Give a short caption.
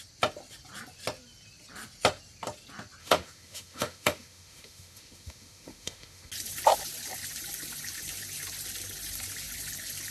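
Machete chopping at a wooden board.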